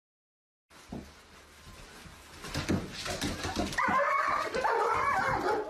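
A dog whining in loud, wavering, whimpering cries starting about four seconds in, after a few soft thumps and knocks.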